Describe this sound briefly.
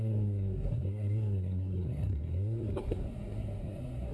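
Mitsubishi Pajero's engine running.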